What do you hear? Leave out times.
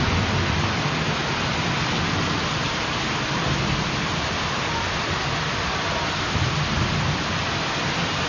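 Artificial waterfall pouring from a rock grotto into a lazy river: a steady, loud rush of falling water.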